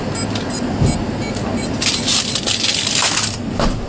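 Rustling and clicking of grocery packaging and a wire shopping cart being handled, with a soft thump about a second in and one sharp clack near the end.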